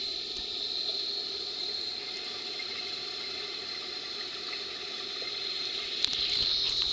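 Steady rushing, bubbling water noise with a thin high whine through it, and a few sharp knocks near the end.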